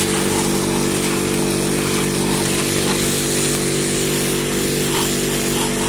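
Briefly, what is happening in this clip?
Pressure washer running steadily: a constant motor hum under the hiss of the high-pressure water jet spraying across clay roof tiles.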